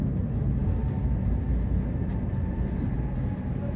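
Tram running along its rails: a steady low rumble of the wheels and running gear, heard on board. A thin faint tone comes in about a second in and rises a little toward the end.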